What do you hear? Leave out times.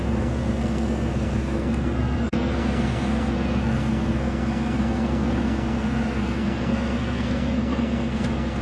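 The 55 hp Kukje diesel engine of a TYM T574 tractor running steadily at a set speed while it powers the BY85 backhoe digging muck from a ditch.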